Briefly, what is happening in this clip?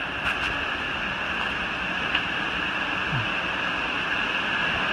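Steady rushing of a mountain stream, an even wash of water noise with a couple of faint ticks.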